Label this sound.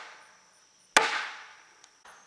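mallet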